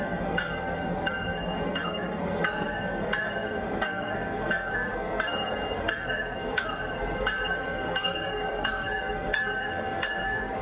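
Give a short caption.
EMD F-unit diesel locomotives running with a steady low engine drone during a switching move, while the locomotive bell rings in a steady rhythm of strikes.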